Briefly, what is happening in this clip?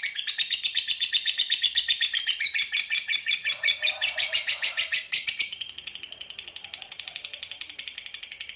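Fischer's lovebird giving its long 'ngekek' chatter.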